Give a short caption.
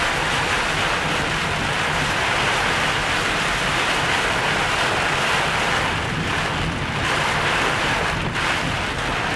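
Wind-driven heavy rain and gusting storm wind battering a car, heard from inside the cabin: a steady, loud rush of noise. The winds come from a severe thunderstorm with a tornado forming nearby.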